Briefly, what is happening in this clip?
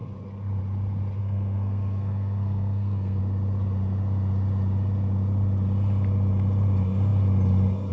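Case Magnum 7220 tractor's six-cylinder diesel engine running steadily under load while pulling a Lemken Rubin 12 disc harrow.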